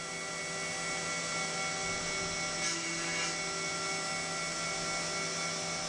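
Haas VF-6SS CNC vertical machining center milling a metal block with a small end mill: a steady machine whine of several tones over the cutting noise, with a brief hiss about two and a half seconds in.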